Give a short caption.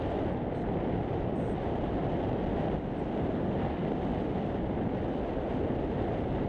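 Loud, steady rush of airflow buffeting the microphone of a camera mounted on a hang glider in flight. It is a dense, low-heavy wind noise with no breaks.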